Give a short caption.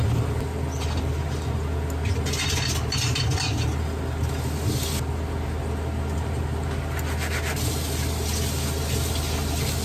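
Lever-release metal scoop scraping through thick kabocha pumpkin batter and clicking against a metal muffin tin as it drops portions into the cups, over a steady low hum.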